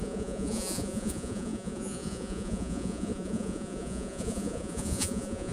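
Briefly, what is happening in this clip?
Steady engine and road rumble of a moving truck, heard inside its cab.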